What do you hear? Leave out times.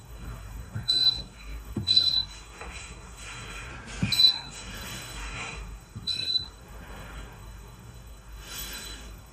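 Short, high key-press beeps from the touchscreen of an Infracont SGRAIN near-infrared grain analyser as its screen is tapped: seven single beeps at uneven intervals, along with a few soft knocks.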